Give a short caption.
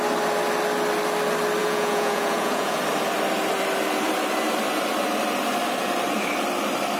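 Sonalika 60 RX tractor's diesel engine running at steady revs under load, pulling a fully loaded trolley of sand, its pitch wavering slightly.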